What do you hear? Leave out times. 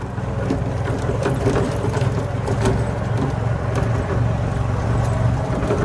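Golf cart's engine running steadily as the cart drives along a dirt track.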